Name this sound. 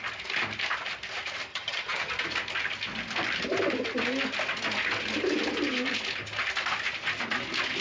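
pigeons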